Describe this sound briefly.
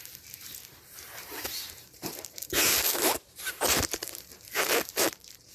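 Irregular rustling and scraping on a fabric cover as a Siamese cat pounces and claws at a stick dragged across it, in uneven bursts.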